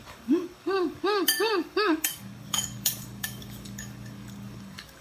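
Metal spoon clinking and scraping against a glass bowl during eating. In the first two seconds a woman hums five short notes, each rising and falling. A steady low hum sits underneath in the second half.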